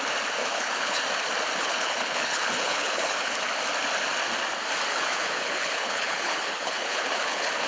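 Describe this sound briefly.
Shallow river water rushing steadily over a riffle.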